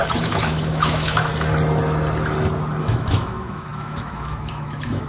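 Kitchen tap running into a bowl of hard-boiled eggs in a stainless steel sink, stopping about two seconds in. After that come drips and small splashes as the eggs are moved about in the cold water.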